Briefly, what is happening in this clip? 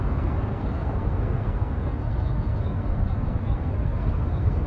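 Outdoor street ambience: a steady rumble of traffic with faint bird chirps.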